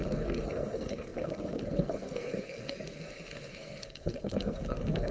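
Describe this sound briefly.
Underwater ambience picked up by a submerged camera.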